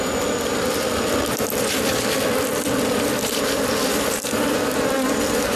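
A mass of wild honeybees buzzing steadily at their opened nest, stirred up by the comb being taken out. Scattered short clicks and crackles come from the comb and plastic gloves being handled.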